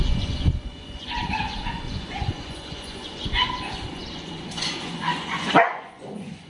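Several dogs yipping and barking in short, high calls, the loudest about five and a half seconds in, over a steady low hum in the second half.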